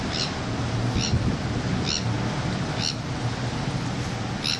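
Steady low rumble of the MV Cotentin ferry passing close by, mixed with wind and water noise. Over it, a bird gives a short high chirp about once a second.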